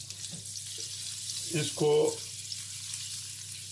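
Margarine melting and sizzling in a hot ridged grill pan: a steady, light crackling sizzle as the fat bubbles.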